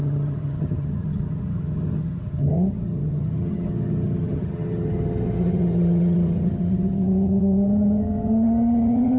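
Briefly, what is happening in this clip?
BMW E30 320i's 2.0-litre M20 straight-six exhaust note through a Scorpion half-system, picked up at the rear bumper. It is under way and the revs climb and fall repeatedly.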